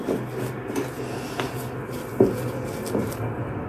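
A fork mashing and stirring crumbly cottage-cheese filling in a ceramic plate: soft rubbing and squishing, with a few light taps of the fork against the plate.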